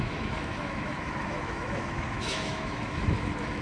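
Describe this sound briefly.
A heavy truck's engine running steadily, with a few short hisses of air and two low thumps.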